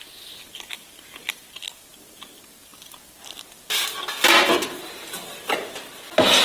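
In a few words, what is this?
water pouring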